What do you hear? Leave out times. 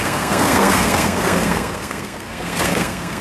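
Plastic ball-pit balls rustling and clattering as someone shifts through them.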